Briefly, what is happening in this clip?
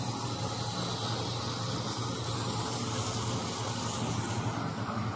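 Core-filled pet food extrusion line running: a steady motor hum under a continuous hiss.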